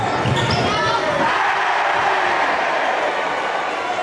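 Steady crowd noise filling a gymnasium during a basketball game, with a few short sneaker squeaks on the hardwood court about a second in.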